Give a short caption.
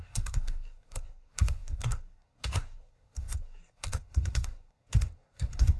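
Typing on a computer keyboard in irregular short bursts with brief pauses between them; each keystroke is a sharp click with a dull low thud.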